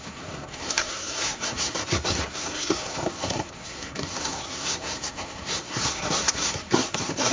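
Thin flat knife blade scraping and working in at the edge of an acoustic guitar's heated bridge, prying at the glue joint to lift the bridge off the top. Quiet, irregular scraping strokes with small clicks.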